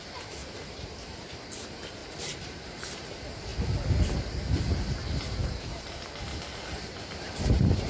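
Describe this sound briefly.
Wind buffeting the microphone in gusts.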